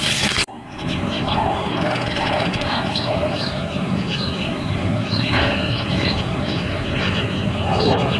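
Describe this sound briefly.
Songbirds chirping, with many short high chirps and one falling call, over a few lower, drawn-out tones.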